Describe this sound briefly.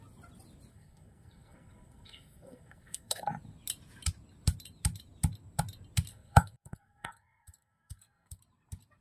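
Cylindrical stone pestle crushing food on a stone grinding slab: a few hard, irregular knocks.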